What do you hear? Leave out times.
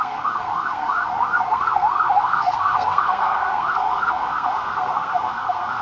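Emergency vehicle siren in a fast yelp.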